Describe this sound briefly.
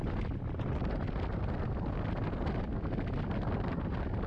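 Steady, loud wind rushing over a GoPro action camera's microphone from riding a motorcycle at speed.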